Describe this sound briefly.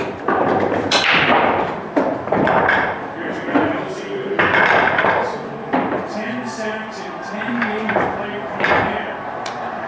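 Pool balls clacking against one another as they are gathered and racked on a coin-op bar pool table, with many sharp knocks scattered irregularly, over background chatter.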